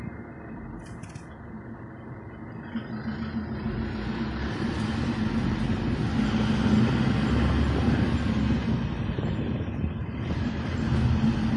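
Vehicle engine and road noise heard from inside the cab with the window open, growing louder as the vehicle pulls away and picks up speed, easing briefly near the end before building again.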